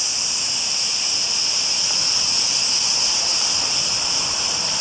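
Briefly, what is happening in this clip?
Cicadas in the trees singing in a loud, steady, unbroken chorus.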